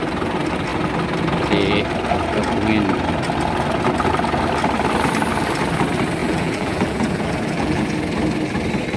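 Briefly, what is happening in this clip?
Small farm tractor's engine running steadily at a constant speed, driving a tractor-mounted piston sprayer pump that circulates water and herbicide to mix them in the tank.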